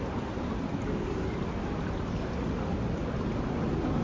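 Hess Swisstrolley 5 electric trolleybus approaching over cobblestones: an even rush of tyre and street noise with a faint electric hum, growing slowly louder as it nears.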